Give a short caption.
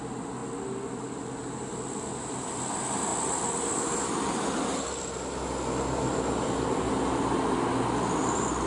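Heavy diesel trucks running past on the road.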